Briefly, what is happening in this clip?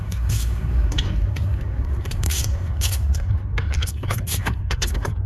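Irregular small metallic clicks and rattles as a nut driver loosens and removes the intake manifold bolts on a two-stroke scooter engine, over a steady low hum.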